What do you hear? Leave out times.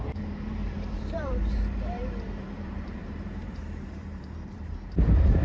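Car interior road noise while driving through city traffic: a steady low rumble of engine and tyres, with a few short gliding tones.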